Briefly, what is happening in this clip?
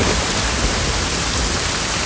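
Steady rain.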